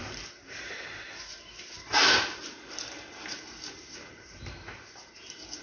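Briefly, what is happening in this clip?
A few sharp knocks and thumps.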